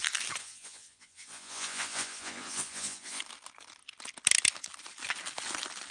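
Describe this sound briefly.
Foam packing peanuts rustling and squeaking and bubble wrap crinkling as hands dig into a box and lift out a bubble-wrapped bottle, in irregular crackling bursts with a few short pauses.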